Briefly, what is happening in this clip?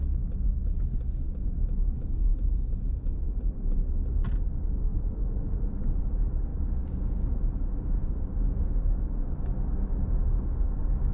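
Car cabin noise while driving: a steady low rumble of engine and tyres on the road, with a few sharp clicks.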